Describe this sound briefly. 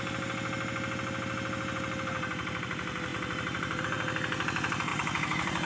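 Single-cylinder diesel engine of a two-wheel hand tractor running steadily under load as it ploughs a flooded rice paddy, a rapid even chugging.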